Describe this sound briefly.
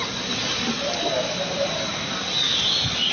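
Macaque calling.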